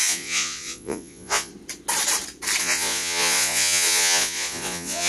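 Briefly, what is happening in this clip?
Cardboard shipping box being opened by hand: packing tape and cardboard tearing, flaps pulled back, and plastic wrapping crinkling, in irregular bursts of ripping and rustling.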